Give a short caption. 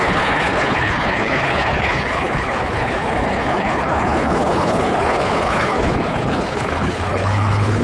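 Wind buffeting the microphone over a rough rumble.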